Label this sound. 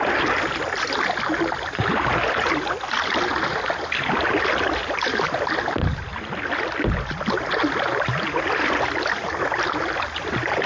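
kayak paddle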